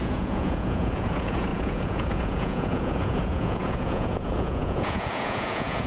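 Toyota Troopy 4WD driving on a dirt road, heard from inside the cab as a steady low rumble of road and wind noise. About four and a half seconds in it cuts to the even rush of a waterfall.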